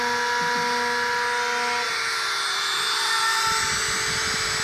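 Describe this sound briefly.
DIY CNC PCB drilling machine running.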